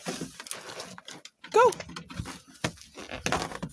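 Irregular light knocks and rustling handling noise, with one short spoken command, "go", a little before the middle.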